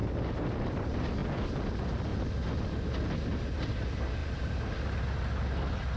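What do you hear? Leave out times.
Harley-Davidson motorcycle's V-twin engine running under way, with heavy wind noise on the microphone.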